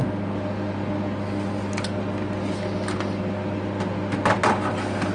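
Steady electrical hum and fan noise from running rack equipment, with several light knocks and clicks as a four-battery replacement pack is slid into the battery bay of an APC Smart-UPS 1500; the loudest knocks come about three-quarters through.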